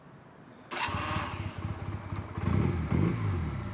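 2003 Honda CM125 Custom's air-cooled parallel-twin engine, already warm, starting about a second in and then running, with a brief rise and fall in revs near the end.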